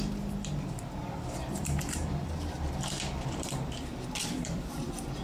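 Paper masking tape being torn and crinkled between the fingers as it is wrapped around a stripped copper wire: a scattered string of small, sharp crackles and clicks.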